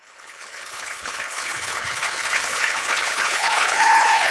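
Stadium crowd applauding and cheering, fading in from silence and growing louder, with a voice calling out over it near the end.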